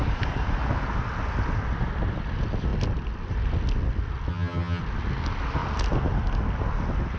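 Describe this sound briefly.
Wind rushing over the microphone of a camera mounted on a road bike's handlebar at riding speed, over tyre and road noise, with a few sharp ticks.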